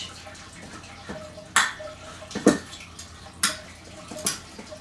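Metal muffin tin clanking and rattling as a dog noses tennis balls out of its cups, with about four sharp clanks.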